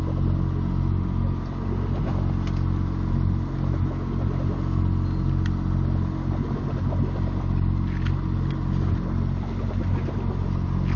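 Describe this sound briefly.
Boat engine running steadily at low revs, a constant low hum, with a few light clicks from gear on deck.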